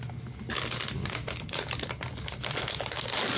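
Crinkling of a small paper-and-plastic sample packet being handled and opened in the hands, with irregular crackles that grow louder near the end.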